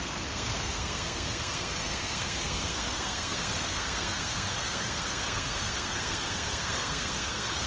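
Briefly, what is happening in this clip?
Shiraito Falls, dozens of thin streams of water pouring over a wide cliff into a pool, making a steady rush of falling water.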